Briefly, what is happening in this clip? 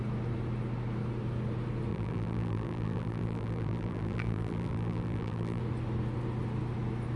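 Steady low machine hum, one pitch held with its overtones, under a faint even hiss.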